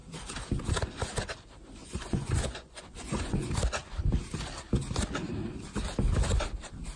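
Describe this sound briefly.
Crochet hook and yarn being worked through single crochet stitches close up: irregular soft rustling and scratching of yarn and fabric, with small clicks.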